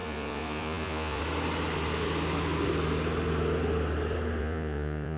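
A vehicle's engine running steadily while on the move: a continuous low hum with road and wind hiss over it.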